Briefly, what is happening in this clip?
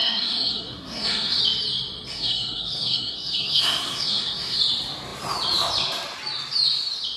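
Budgerigar chattering.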